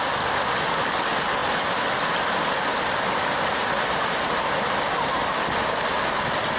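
Shallow mountain stream flowing gently over a pebble bed: a steady rush of water.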